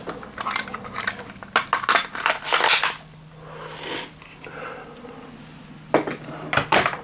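Handling noises as a pistol is lifted out of a foam-lined pistol safe and turned over in the hands: scattered clicks and knocks, densest between about one and a half and two and a half seconds in, with a soft rustle and two more knocks near the end.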